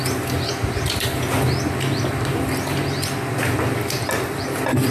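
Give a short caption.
Chopsticks and spoons clicking now and then against ceramic bowls during a meal.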